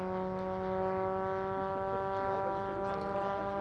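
Electric-powered large-scale Granville Gee Bee R-2 model aircraft in flight: its propeller and electric motor give a steady, loud, pitched drone that rises slightly in pitch.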